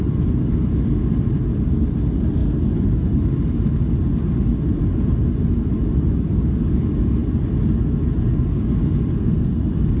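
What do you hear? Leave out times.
Inside the cabin of a Southwest Airlines Boeing 737 on its takeoff roll: the jet engines and runway rumble make a loud, steady, low roar.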